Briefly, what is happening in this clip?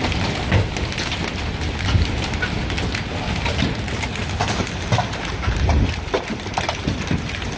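Hailstorm with tennis-ball-sized hailstones: a steady hiss of falling rain and hail, broken by many irregular sharp knocks as large hailstones strike the ground.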